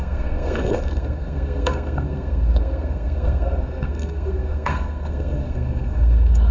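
Close-miked soft, wet chewing of rasabali, fried chhena patties soaked in sweetened thickened milk, broken by three sharp clicks of the steel spoon about 0.5, 1.5 and 4.5 seconds in. A low steady hum runs underneath.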